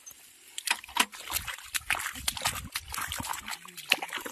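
Mud and water sloshing in a flooded paddy, with irregular knocks and clanks, as a walking tractor on steel cage wheels is dragged and turned by hand; a heavier churning stretch comes about one and a half seconds in.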